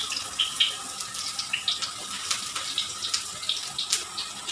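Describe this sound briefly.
Chopped garlic and onion sizzling and crackling in hot oil in a wok, the sizzle slowly dying down.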